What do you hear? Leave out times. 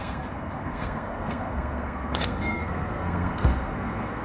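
A few light clicks and rustles as a frying pan and its cardboard label are handled, over a steady background hiss.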